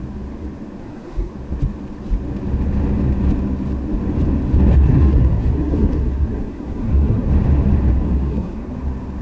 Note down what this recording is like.
wind tumbling in the air vent. the dust filter detached itself from the grating and is flapping back and forth.